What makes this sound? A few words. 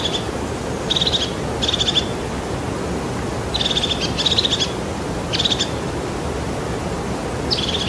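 bird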